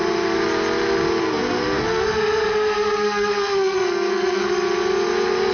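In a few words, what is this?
quadcopter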